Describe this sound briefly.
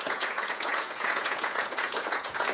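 Audience applauding.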